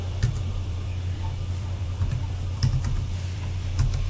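Computer keyboard keystrokes: a few scattered, separate key presses while numbers are typed into a field, over a steady low hum.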